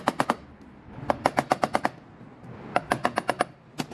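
Rapid hammer taps on a driver held against a spark plug tube seal in an aluminium valve cover, seating the seal. They come in about four quick bursts of six to eight sharp metallic strikes each.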